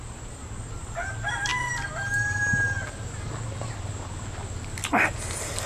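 A rooster crowing once: a call that steps up and then holds steady for about a second, about two seconds long in all, over a low steady hum. A brief sharp knock comes about five seconds in.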